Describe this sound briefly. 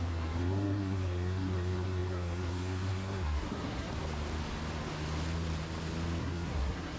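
ATV engine running with its note rising and falling, over loud rushing and splashing water as the quad wades through a swollen river.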